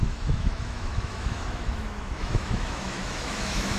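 Outdoor background noise: a low rumble of wind on the microphone and distant traffic, with a few dull bumps near the start and again about two and a half seconds in.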